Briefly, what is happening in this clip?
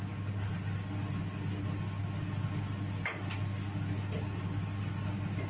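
Steady low mechanical hum from a machine running.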